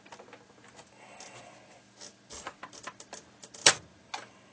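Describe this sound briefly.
Irregular clicks and taps from hands on the keys of an Amstrad CPC 464 computer.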